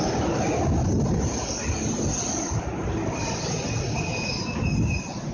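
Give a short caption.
A JR East commuter electric train moving along the platform: a steady rumble of wheels on rail.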